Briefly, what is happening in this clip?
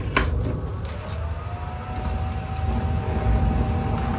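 Strong wind buffeting the microphone as a steady low rumble.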